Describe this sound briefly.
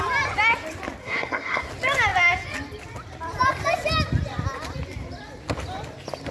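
Young schoolchildren shouting and shrieking during a ball game, their high voices rising and falling in pitch.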